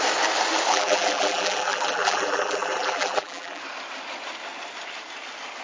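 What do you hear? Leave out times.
Model train running along garden railway track: a continuous rapid clicking and rattling of wheels over the rails.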